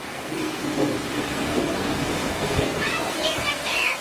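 Steady rushing and splashing of water around a river-rapids ride raft, with a low murmur of voices; high-pitched voices rise over the water near the end.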